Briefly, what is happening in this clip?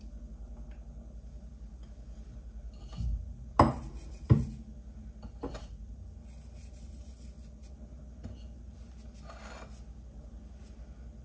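Kitchen crockery and utensils handled on a counter as egg whites go into a white ceramic mixing bowl.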